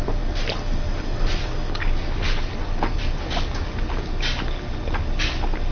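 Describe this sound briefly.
Close-miked chewing of a mouthful of creamy fettuccine: wet, squishy mouth sounds with irregular small smacks and clicks.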